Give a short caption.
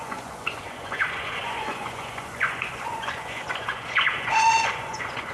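Birds calling in a forest.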